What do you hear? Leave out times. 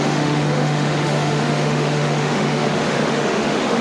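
Steady mechanical noise with a constant low hum, unchanging throughout.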